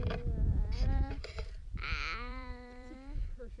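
A toddler's wordless voice close to the microphone: babbling sounds, then a drawn-out high squeal about halfway through. Wind rumbles on the microphone in the first second.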